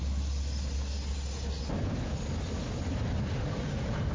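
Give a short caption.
A KiwiRail DL class diesel-electric locomotive approaches with a steady low engine drone.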